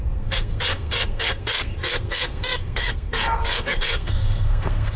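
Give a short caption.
Birds calling.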